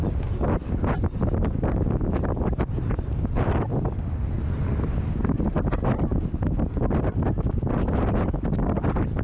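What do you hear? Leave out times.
Wind buffeting a helmet-mounted camera's microphone as a pony gallops, a loud rumbling rush with frequent short thuds from the pony's hoofbeats running through it.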